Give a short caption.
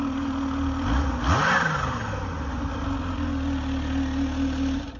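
Kawasaki Z H2's supercharged inline-four idling steadily.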